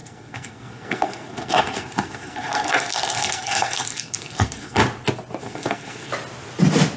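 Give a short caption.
Crinkling and tearing of trading-card packs and cardboard box packaging being handled and opened, in scattered bursts of rustling with small clicks.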